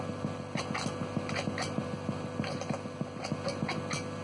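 Footswitches on a Loopy LP8 true-bypass loop switcher clicking as they are pressed, several irregular clicks. Under them runs a steady faint hum and a faint rapid ticking about four times a second, which the player puts down to his tremolo pedal.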